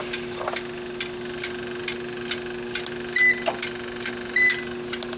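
Schumacher SE-2158 battery charger switched on, its timer ticking about twice a second over a steady electrical hum. Short high beeps come a little over a second apart, three of them from about halfway through.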